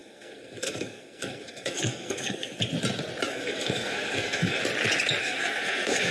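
Badminton doubles rally: rackets striking the shuttlecock in quick exchanges, with players' footwork on the court between the hits. The sharpest hit comes about five and a half seconds in.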